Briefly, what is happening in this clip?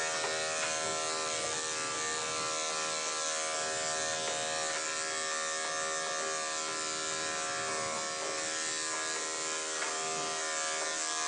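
Corded electric dog grooming clippers buzzing steadily as the blade cuts through a small dog's coat.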